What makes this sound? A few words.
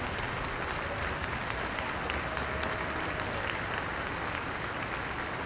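audience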